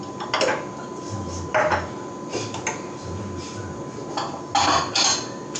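Kitchen utensils and dishes clattering: a scattering of clinks and knocks, the loudest two close together about four and a half seconds in.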